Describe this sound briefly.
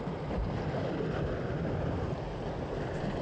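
Sea waves washing and breaking against shoreline rocks, with wind buffeting the microphone.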